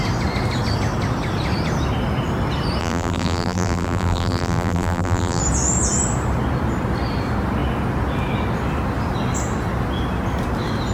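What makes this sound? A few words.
bird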